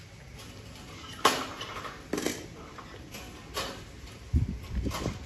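A wire cage clinking and knocking irregularly as the cats shift against it, about eight sharp clicks with the loudest about a second in, and a few duller thumps near the end.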